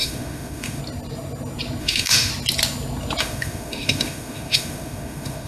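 Scattered light plastic clicks and taps from a Samsung Galaxy S3's body and battery being handled and the battery lifted out, with one sharper click about two seconds in.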